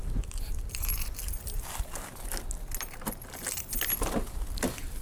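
Irregular metallic jingling and clicking, like a handful of keys being jangled, over a steady low rumble.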